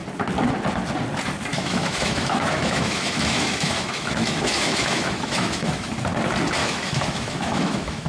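Highland cattle clattering and thudding with their hooves down a livestock trailer's stepped ramp as they unload one after another, an irregular run of knocks.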